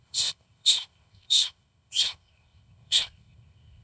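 Baby monkey screaming while a T-shirt is pulled on over its head: five short, high-pitched squeals, roughly half a second to a second apart, stopping a little after three seconds in. The calls are its protest at being dressed for the first time.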